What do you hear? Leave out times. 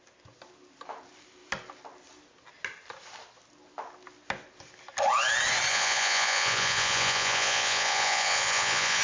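Electric hand mixer beating crumbly cookie dough: after a few knocks and scrapes of a spatula against the bowl.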